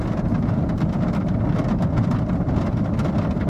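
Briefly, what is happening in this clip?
Automatic car wash heard from inside the car's cabin: a steady rumbling rush of water spray and wash machinery working over the car.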